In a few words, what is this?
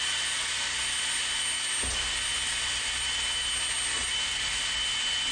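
power drill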